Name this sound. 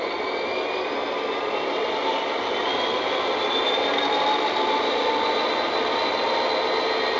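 model locomotive sound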